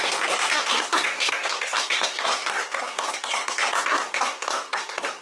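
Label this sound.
applause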